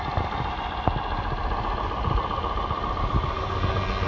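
Tamiya 1/14 RC Mack Titan truck, built from a Knight Hauler kit, driving slowly with a loaded lowboy trailer: a steady whine over a low hum, with a few sharp clicks.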